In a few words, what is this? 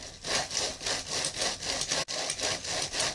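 breathing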